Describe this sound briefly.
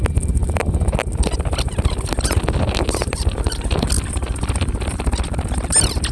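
Footsteps of people walking in flip-flop sandals over a paved and gravel road: irregular slaps and crunches over a steady low rumble.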